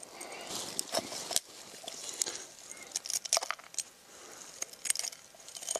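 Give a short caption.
Knife blade scraping spruce pitch off the bark into a tin can: irregular scrapes with metallic clinks of the blade against the can.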